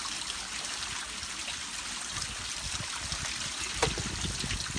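Water sloshing and trickling as a black plastic gold pan is pushed under and swirled in a trough of water. It gets choppier after a couple of seconds, with a sharp knock about four seconds in.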